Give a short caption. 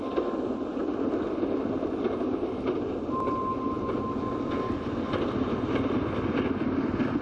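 Train running along the track.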